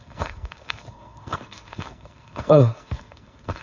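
Footsteps of a person walking, faint and about two steps a second, with one short voiced "ugh" a little past halfway, the loudest sound.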